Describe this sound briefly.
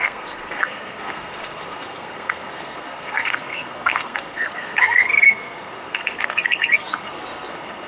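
Birds calling: many short chirps and whistles, scattered and busiest over the first two-thirds, over a faint steady hiss.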